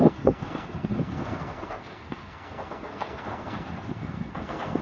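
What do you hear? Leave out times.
Log-laden bogie freight wagons rolling past, their wheels clattering rhythmically over the rail joints.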